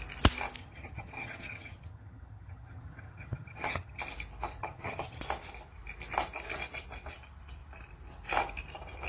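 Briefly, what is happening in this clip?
A plastic ball rattling and rolling around a plastic ball-track cat toy as kittens bat at it: a run of irregular sharp clicks and knocks.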